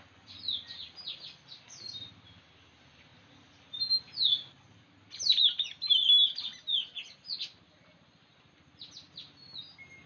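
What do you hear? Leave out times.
Wild parrots known as puling or tanau calling.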